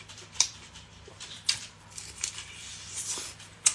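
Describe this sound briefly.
Close-miked eating: biting into and chewing a grilled sausage, with about five sharp snaps and clicks of the bites and mouth. A steady low hum runs under it.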